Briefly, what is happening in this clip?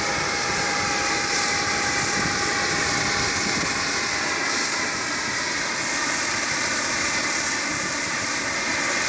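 Jet aircraft running close by on the apron: a loud, steady rush with a whine of several tones held level throughout.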